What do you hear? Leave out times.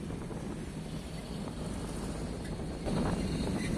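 A moving vehicle's engine and road noise, steady and low.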